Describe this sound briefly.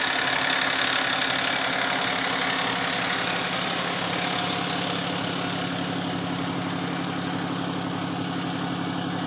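Ladder fire truck's diesel engine idling steadily.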